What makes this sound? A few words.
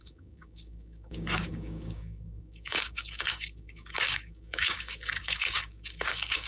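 slime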